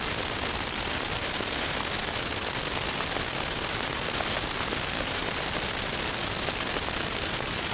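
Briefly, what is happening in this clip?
Steady static hiss with a constant thin high whine: the empty audio channel of an analog FPV video link, picked up through the video receiver.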